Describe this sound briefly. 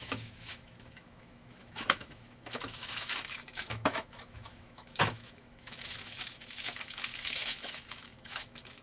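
Baseball card packs being torn open, with foil wrappers crinkling and cards clicking and tapping as they are handled and set down.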